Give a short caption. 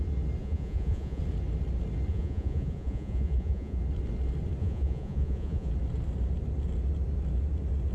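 Steady low rumble inside the cabin of an Embraer 190 airliner in flight, the hum of its General Electric CF34-10E turbofans mixed with airflow noise.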